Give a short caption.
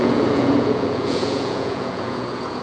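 Southern Class 171 Turbostar diesel multiple unit running into the platform.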